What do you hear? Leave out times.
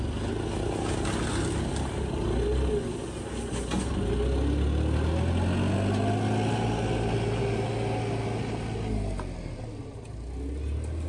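Compact wheel loader's engine running and revving up and down repeatedly as it lifts and manoeuvres.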